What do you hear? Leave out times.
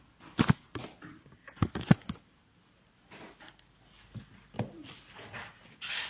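Scattered knocks, clicks and rustling in a small room.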